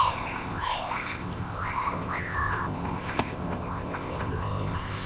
Nangang Park, Taipei - Kindergarten field trip
Kindergarten field trip, Rode NT4+Zoom H4n
6 March 2012, ~14:00